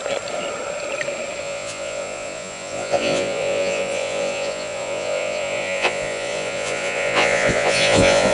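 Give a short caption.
Underwater sound: a steady hum with water noise and many scattered sharp clicks.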